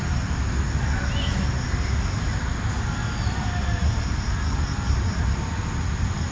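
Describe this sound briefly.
Insects chirring steadily in high-pitched pulsing trills over a low, even rumble.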